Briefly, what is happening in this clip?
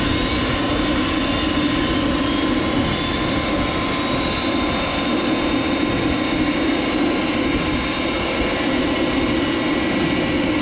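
UH-60L Black Hawk's T700 turboshaft engines running during start-up, a loud steady jet-like roar with the main rotor turning slowly.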